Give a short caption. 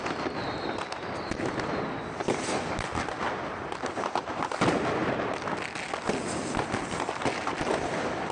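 Fireworks and firecrackers going off all around: a continuous crackling, banging barrage of many rockets and bangers at once.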